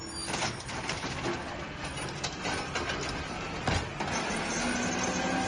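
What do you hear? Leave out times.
Peterbilt 320 automated side-loader garbage truck with a natural-gas engine, revving up and down repeatedly as it powers the hydraulic arm to lift, dump and return the carts, and as the truck pulls ahead. Several sharp clunks of the arm and the cans come through the engine sound.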